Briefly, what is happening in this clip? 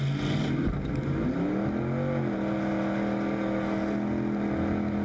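Demolition derby truck's engine, heard from inside its stripped cab, running hard and revving up and down as it drives.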